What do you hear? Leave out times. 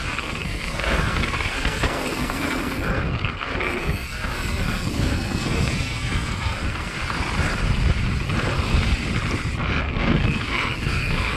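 Wind rushing over an action camera's microphone, over the rumble and rattle of a mountain bike rolling fast on a gravel and dirt trail. Steady in level, with constant small knocks from the rough surface.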